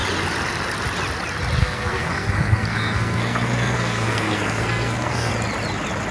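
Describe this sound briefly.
River in full flow, its muddy water washing and lapping over a sandy bank in a steady rush.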